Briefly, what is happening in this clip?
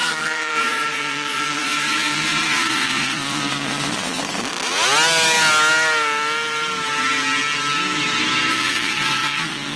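Sand drag ATV engines at wide open throttle, launching hard and pulling down the strip, the engine pitch climbing steeply again and again. Several runs follow one another, each ending in a sudden cut.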